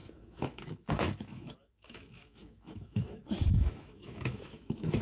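A cardboard advent calendar door being pried and torn open by hand: cardboard tearing and rustling with a few sharp clicks, and one duller thump about three and a half seconds in.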